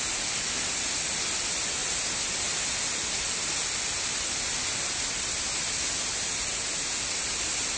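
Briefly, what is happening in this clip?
A waterfall and river in flood, muddy water rushing in a loud, steady noise that does not let up.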